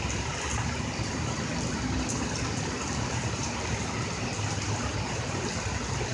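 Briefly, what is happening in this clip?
Steady rain and wind in a thunderstorm: an even rushing hiss.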